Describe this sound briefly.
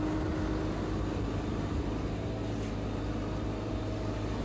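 JCB 214 backhoe's diesel engine running steadily.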